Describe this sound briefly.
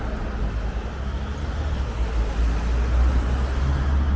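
A motor vehicle drives past on the street.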